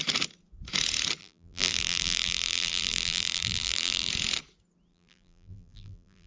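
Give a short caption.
Cordless Ryobi drill with a wood bit boring into a birch trunk.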